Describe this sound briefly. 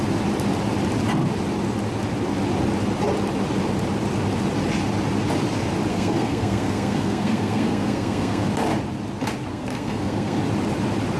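Steady low kitchen hum with occasional knocks and clatters of roti canai dough and steel utensils on a steel worktop.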